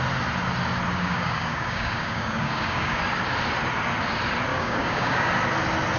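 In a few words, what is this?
background noise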